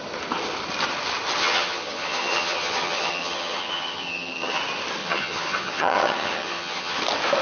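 Rustling and light clicks from gloved hands handling hair-dye bottles and a mixing container, with a sharper knock about six seconds in.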